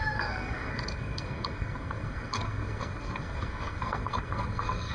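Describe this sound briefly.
Small clicks and taps of a screwdriver and screws as screws are driven back into a blower's housing by hand.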